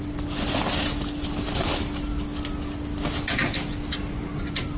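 Peacock's wings flapping as it flies up onto a table, in noisy bursts about one, two and three and a half seconds in, with scattered light clicks between.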